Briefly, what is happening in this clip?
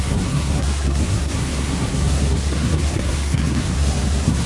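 Steady, unbroken white noise of the kind played to soothe a colicky baby to sleep, deep and even, with most of its weight in the low end.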